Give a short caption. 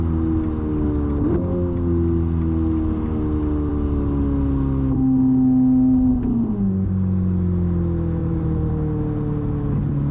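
Ferrari SF90's twin-turbo V8 with a Novitec sport exhaust, slowing down.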